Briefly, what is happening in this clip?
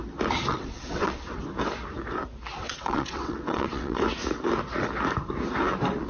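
A person biting and chewing chunks of crockpot-baked cornstarch: a steady run of small, irregular crunches.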